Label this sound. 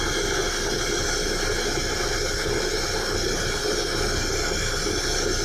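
steam turbine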